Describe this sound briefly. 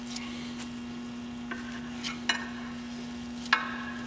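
Metal hand tool clinking and scraping against a locomotive journal box while an oil-soaked journal pad is packed in.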